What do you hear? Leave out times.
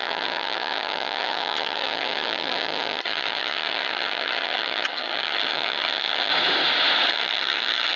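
Steady rushing of the Snoqualmie River in flood: fast, high water running bank-full. The level steps up and down abruptly a few times.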